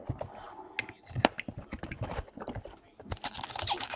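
Trading card box and pack wrappers being handled, torn open and crinkled, with a few sharp clicks and knocks; the crinkling gets denser near the end.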